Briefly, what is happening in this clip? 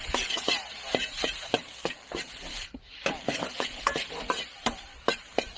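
Spatula scraping and clanking against a wok as fried rice is stir-fried over a wood fire, many quick strikes over a steady sizzle.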